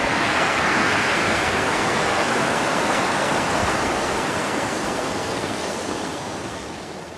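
A steady, even rushing noise with no tones or beat, fading away over the last couple of seconds.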